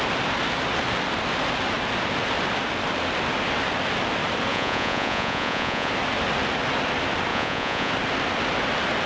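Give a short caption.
Steady rushing noise of wind and spinning propellers picked up by the flying multirotor drone's onboard camera microphone, even and unchanging, with a faint low steady hum underneath.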